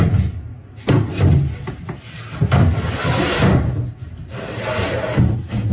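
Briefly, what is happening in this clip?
Plywood panel being handled and test-fitted against a fibreglass boat hull.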